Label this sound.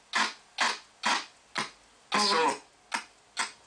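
ghost box radio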